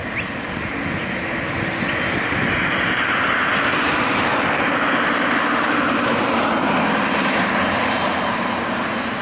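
Boeing 777-300ER's General Electric GE90 turbofans running as the airliner taxis close by, a steady jet roar with an engine tone beneath it that swells to a peak about five and a half seconds in and then eases off.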